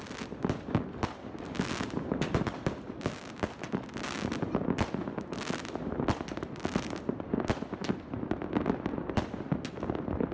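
Fireworks and firecrackers going off all around in a dense barrage: overlapping bangs and crackling with no let-up, broken by a couple of longer hisses.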